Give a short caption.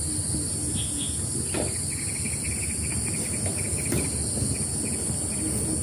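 A steady, high-pitched insect chorus, with a short knock just as it begins and a few faint clicks later.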